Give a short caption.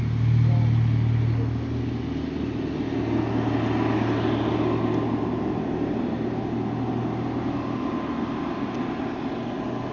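Heavy Scania truck's straight-six diesel engine running under load as it pulls uphill.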